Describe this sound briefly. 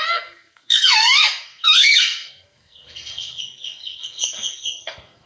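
Indian ringneck parakeet vocalizing.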